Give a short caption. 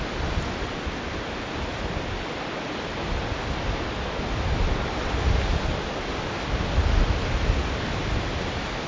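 Wind buffeting the microphone in irregular low gusts over a steady rushing noise.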